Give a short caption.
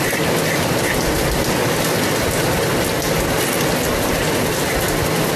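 Steady faint hiss with a few soft clicks of a steel spoon dipping into a steel bowl of sugar syrup as the syrup is spooned over a crisp ghewar.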